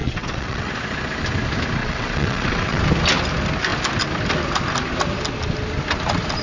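A vehicle engine running steadily, with light rattling and clicking over the low rumble.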